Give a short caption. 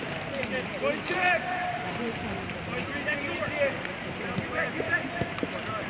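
Several short, distant shouts and calls from voices on and around a soccer field.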